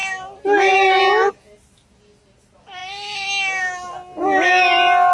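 Domestic cat meowing loudly in long, drawn-out calls, about three of them, each held at a fairly steady pitch, with a short pause after the first.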